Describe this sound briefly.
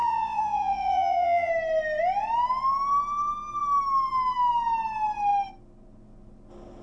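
Police siren wailing.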